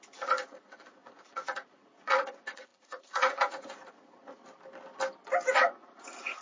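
Rustling and crinkling of a piece of fabric being handled and stretched over a glass jar's mouth to make a filter, in short irregular bursts.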